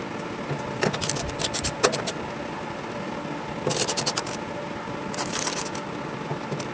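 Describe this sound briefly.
Sharp clicks and scrapes of a screwdriver and fingers working the metal terminal block and cover of a Kisaiden TG-150 stick welder.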